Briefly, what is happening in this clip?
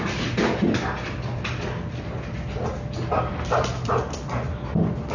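A pit bull-type dog playing fetch.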